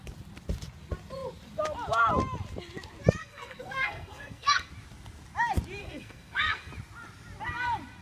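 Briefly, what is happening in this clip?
Children shouting and calling out in short, high-pitched cries while playing soccer, with a few sharp knocks.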